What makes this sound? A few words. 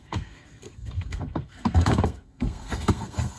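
movement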